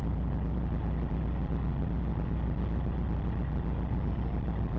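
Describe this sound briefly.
Ship's diesel machinery running steadily: a constant low engine drone with an even hiss of noise over it, from the ferry and the tugboat pushing against its hull.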